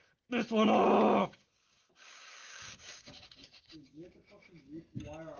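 A man grunting with strained effort about half a second in, then a breathy exhale and low, wavering mumbling while he works a stubborn plastic wiring-connector clip.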